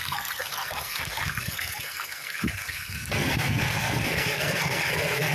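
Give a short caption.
Shallow stream trickling over rocks.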